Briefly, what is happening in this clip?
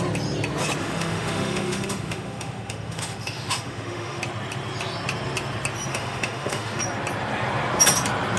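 Small hammer tapping on steel in a quick, uneven series of light metallic clinks.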